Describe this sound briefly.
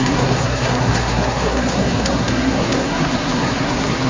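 Thick 200 g hamburger patties sizzling as they cook.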